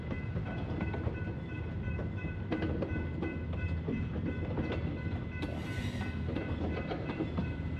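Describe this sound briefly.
A train passing close by with continuous rolling noise and a steady high whine.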